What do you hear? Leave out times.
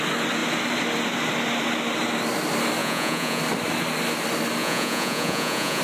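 Heavy farm machinery used in corn silage harvesting, running steadily with a constant engine hum under a dense mechanical noise.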